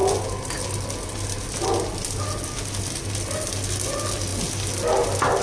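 Paniyaram batter frying in hot oil in the wells of a kuzhi paniyaram pan: steady sizzling with fine crackling.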